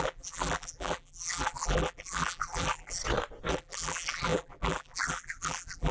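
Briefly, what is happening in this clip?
Ice cubes dusted with green powder being bitten and chewed, miked close to the mouth.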